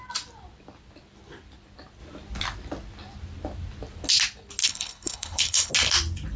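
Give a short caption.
Crayfish shell being cracked and pulled apart by hand.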